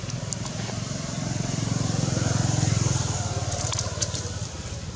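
A motor vehicle engine passing: a low rumble that swells to its loudest about halfway through, then fades away.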